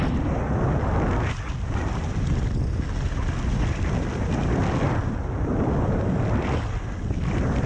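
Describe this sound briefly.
Heavy wind buffeting on the microphone of a skier's camera during a fast descent, a constant low rumble.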